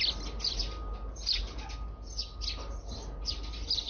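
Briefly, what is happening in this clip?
Eurasian tree sparrows chirping: clusters of quick, high chirps come again and again with short pauses between.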